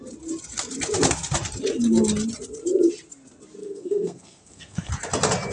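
Domestic pigeons cooing, a series of low, wavering coos. About half a second in there is a brief flurry of rustling and clicks.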